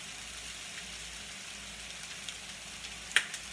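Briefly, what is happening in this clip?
Shredded rotisserie chicken sizzling as it browns in a nonstick frying pan.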